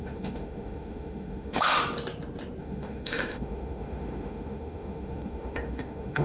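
Spoon and plastic Greek yogurt tub handled while yogurt is scooped out and spread on an apple slice: a sharp knock about one and a half seconds in, a smaller one a second and a half later, and a light click near the end.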